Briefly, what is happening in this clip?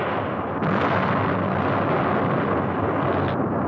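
Atlas rocket booster exploding.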